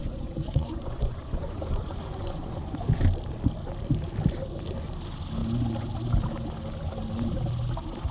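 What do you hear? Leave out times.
Underwater sound picked up by a GoPro in its waterproof housing as it is moved through the water on a pole: a muffled low rumble with frequent knocks and thumps, and short low hums that come and go.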